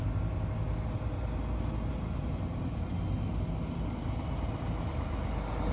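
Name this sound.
dump truck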